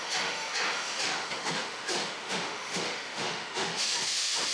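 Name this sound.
steam locomotive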